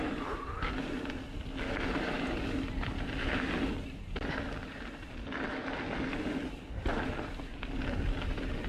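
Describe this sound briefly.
Mountain bike rolling fast down a dirt singletrack: knobby tyres on dirt and rock, with a steady low hum, occasional sharp rattles and knocks from the bike, and wind buffeting the microphone.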